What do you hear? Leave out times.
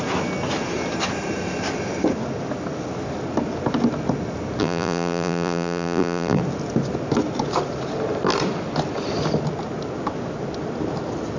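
Scattered clicks and light knocks of hard plastic under the hood as the air box, its intake duct and a wiring connector are unclipped and handled, with a few sharper snaps.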